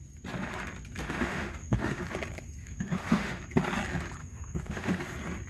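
Dry kibble scraping and rattling across a plastic tray as a hand sweeps it about in repeated strokes, with a young raccoon crunching the food.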